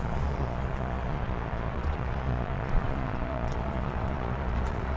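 Steady outdoor background noise: a low rumble under a soft hiss, with no distinct event.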